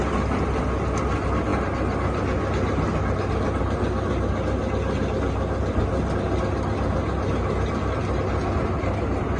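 Concrete batching plant running on its test run: a steady machinery noise with a low hum underneath, unchanging throughout.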